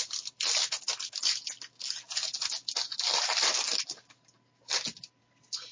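Foil trading-card pack wrapper being torn open and crinkled by hand, in irregular crackles with the longest flurry a little past the middle.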